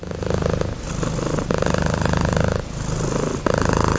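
Domestic cat purring close up: a rapid, steady rumble that swells and changes in rounds of about a second each.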